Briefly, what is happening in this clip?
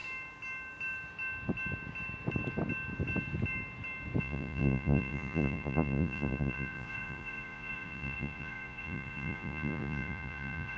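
Railroad grade-crossing warning bell ringing steadily as a loaded BNSF coal train approaches.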